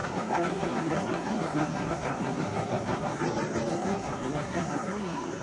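Handheld torch flame hissing steadily as it is passed over freshly poured epoxy resin to pop surface bubbles.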